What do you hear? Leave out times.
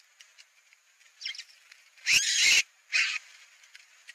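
Small birds at a seed feeder, house sparrows and a female northern cardinal.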